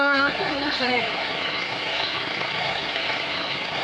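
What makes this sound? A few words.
voice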